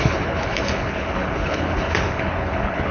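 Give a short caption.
Paper sheets rustling as they are handled and leafed through.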